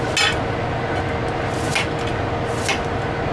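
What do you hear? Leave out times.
Chef's knife tapping and knocking on a thick plastic cutting board in irregular single cuts while ginger and an eggplant are cut, over a steady hum.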